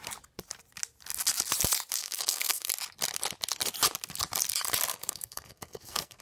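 A trading-card pack wrapper being torn open and crinkled: light rustling at first, then a dense crackling from about a second in that stops shortly before the end.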